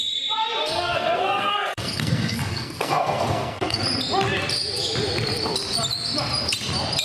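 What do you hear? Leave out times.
Live basketball game sound in an echoing gym: voices calling out, and a basketball bouncing off the hardwood floor.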